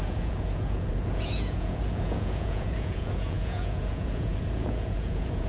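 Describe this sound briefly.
Passenger ferry's engine running with a steady low rumble, heard from the open rear deck, with a few short high-pitched gull calls overhead.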